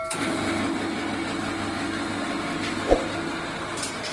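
A steady mechanical hum over busy shop background noise, with a single sharp knock about three seconds in.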